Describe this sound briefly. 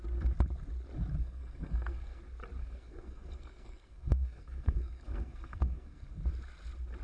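Water lapping and knocking against the hull of a fishing kayak, with steady wind noise on the microphone and frequent small knocks.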